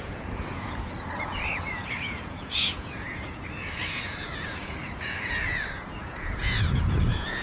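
Birds calling: short calls that rise and fall in pitch and quick high trills, one louder call about two and a half seconds in. A brief low rumble near the end.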